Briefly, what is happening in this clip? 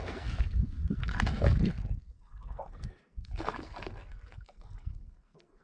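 A hooked largemouth bass thrashing and splashing in shallow water as it is reeled to the bank.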